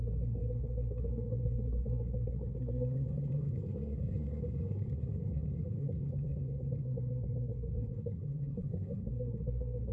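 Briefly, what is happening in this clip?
Jeep Cherokee XJ's swapped-in 5.7 Hemi V8 driving off.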